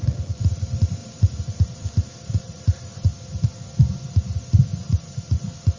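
Rapid, uneven low thumps, about five a second, over a faint steady hum.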